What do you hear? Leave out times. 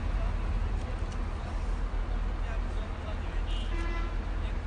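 Outdoor roadside din: many people talking at once over a steady low rumble of traffic and bus engines, with short vehicle horn toots.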